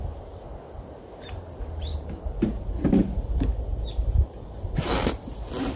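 Handling noises of float-fishing tackle: light clicks and knocks of the rod and rig, a small plop about two and a half seconds in as the baited rig drops into the pond, and a brief swish of jacket fabric near the end.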